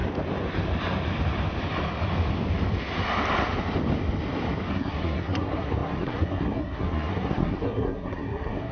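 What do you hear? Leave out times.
Lockheed C-130H Hercules's four Allison T56 turboprop engines and propellers droning through a low approach and touch-and-go on the runway, with a steady low hum underneath.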